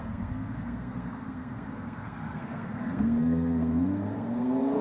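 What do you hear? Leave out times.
A sports car's engine accelerating hard along the road, revving up in a quick series of rising sweeps as it shifts up through the gears.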